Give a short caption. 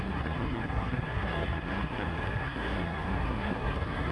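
BMW R1200GS LC motorcycle being ridden, its boxer-twin engine running steadily under a loud, even rush of noise.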